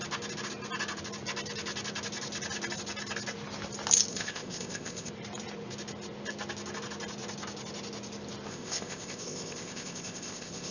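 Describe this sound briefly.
Aerosol spray-paint can hissing as flat black paint is sprayed, over a steady low hum.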